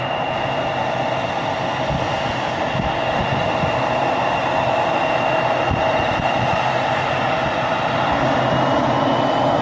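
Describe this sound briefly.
Embraer 175 jet airliner's twin turbofan engines spooling up to takeoff thrust.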